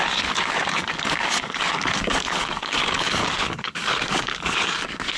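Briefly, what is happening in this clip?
Close rustling and crinkling from movement and handling of fabric or gear.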